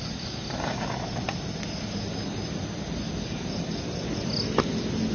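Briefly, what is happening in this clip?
Night insects chirring steadily in the background, with a few sharp clicks and knocks as a small metal camping kettle is handled and hung over campfire embers.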